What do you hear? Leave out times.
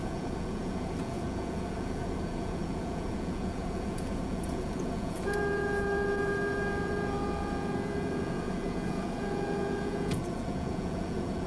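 Slow, congested traffic heard from inside a car: a steady engine and road rumble.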